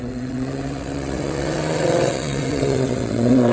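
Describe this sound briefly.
Ford Mustangs accelerating away hard, their engines revving and rising in pitch. First a blue Mustang pulls off.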